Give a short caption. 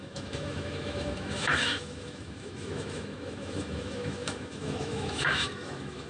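Kitchen knife slicing small tomatoes on a chopping board.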